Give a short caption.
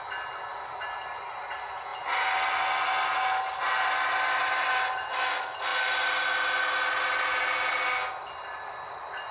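Model railroad freight train running past on the layout with a steady mechanical running sound.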